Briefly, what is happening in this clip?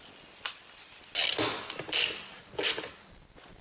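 Metal parts of a 1960s Omal money checker balance scale clicking and clinking as they are fitted together during reassembly.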